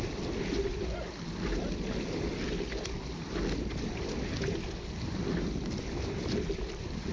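Wind buffeting the microphone of a camera mounted on a moving rowing shell, mixed with water rushing along the hull. The noise is loud and steady, easing for a moment about every two seconds in time with the rowing strokes.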